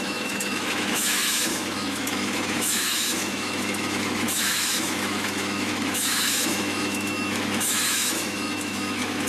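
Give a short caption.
Automatic wire cut-strip-and-crimp machine running its cycle.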